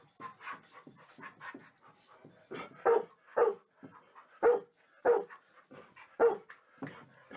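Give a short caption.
Dog barking during rough play with another dog.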